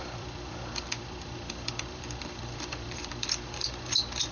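Small screwdriver and screws clicking and ticking against the metal mounting bracket of a laptop screen assembly as the screws are worked out. The light ticks are scattered, with a quicker, louder cluster about three and a half seconds in.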